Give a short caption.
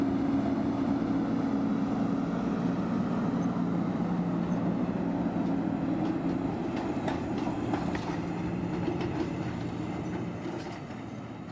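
John Deere combine harvester running while harvesting wheat.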